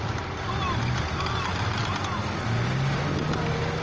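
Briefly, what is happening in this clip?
Off-road 4x4 engine running through mud, its note rising and falling as the throttle is worked, with people's voices over it.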